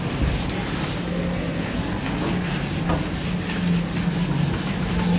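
Duster wiping marker ink off a whiteboard: faint, repeated back-and-forth rubbing strokes.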